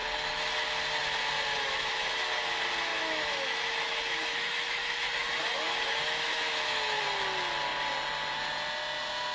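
Two electric drill motors used as a robot's drive motors, running under gamepad control. Their whine rises and falls in pitch as the stick speeds them up and slows them down, with one motor braked against the other for tank steering.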